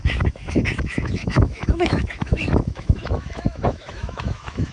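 A phone being jostled hard in a scuffle: a rapid, irregular run of thumps and knocks on its microphone, with wordless vocal sounds over them.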